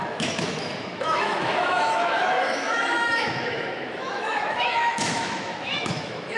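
A volleyball rally in a gym: sharp slaps of the ball being struck, once near the start and twice more around five and six seconds in, amid players and onlookers shouting and calling out. The hall gives the sounds a reverberant ring.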